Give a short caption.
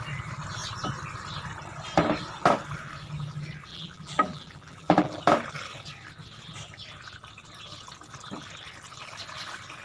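Pot of moong dal bubbling on the stove, a steady wet simmering hiss.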